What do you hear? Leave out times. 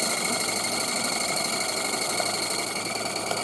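Gas-fired 3/4-inch-scale Maxitrak Allchin model steam traction engine running stationary, its burner roaring steadily under the rapid beat of the engine.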